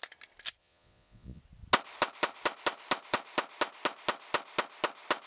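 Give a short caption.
Glock pistol firing.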